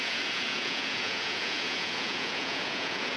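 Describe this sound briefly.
EP2D electric multiple unit pulling into a station and rolling past at close range.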